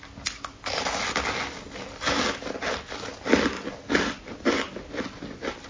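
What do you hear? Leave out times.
Close-up biting and chewing of a round white sweet.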